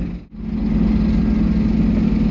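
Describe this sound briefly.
Scania K230UB bus's rear-mounted five-cylinder diesel engine heard from inside the passenger cabin as the bus drives, pulling and easing off in turn, with a whine that rises and falls in pitch several times.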